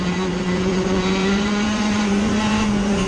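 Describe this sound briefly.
Sirio TT85 100cc two-stroke kart engine at racing revs.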